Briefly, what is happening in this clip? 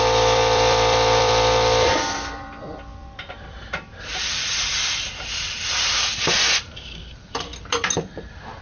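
Pneumatic air ratchet running steadily with a strong air hiss while it drives the driveshaft-to-differential flange bolts.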